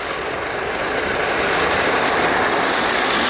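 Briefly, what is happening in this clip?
LNER Peppercorn A1 class three-cylinder Pacific steam locomotive 60163 Tornado and its train approaching at speed. A steady rushing noise grows louder throughout as the engine draws level.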